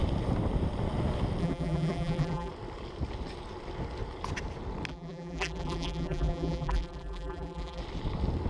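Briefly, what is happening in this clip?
Wind rushing over the microphone and the rattle of a mountain bike's tyres and frame on a rough dirt track during a fast descent.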